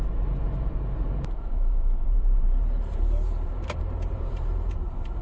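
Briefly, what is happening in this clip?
Car driving along a road, heard from inside the cabin: a steady low rumble of engine and road noise.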